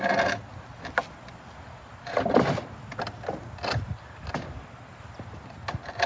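A painted wooden loading ramp being shifted against the back of a cart bed: a couple of short scrapes and several sharp wooden knocks.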